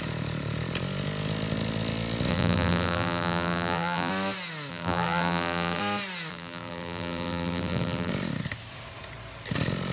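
A Stihl FS26 brush cutter's 26 cc two-stroke engine running. It is revved up hard twice in quick succession about halfway through, with a brief drop between the two. The revs then sink slowly back down, and the engine picks up again near the end.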